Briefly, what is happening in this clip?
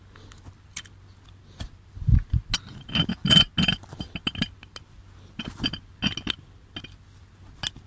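Rusty steel foothold trap and its chain being handled and set: scattered metallic clicks, clinks and chain jingling.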